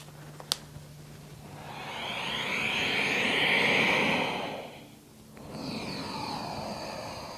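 A long, deep exhale through the mouth that swells and fades over about three seconds, followed after a short pause by a softer inhale: slow yoga breathing timed with lowering into child's pose and rising again. A small click just under a second in.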